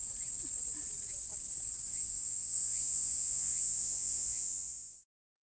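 A cicada chorus: a steady, high-pitched drone that fades and then cuts off about four and a half seconds in.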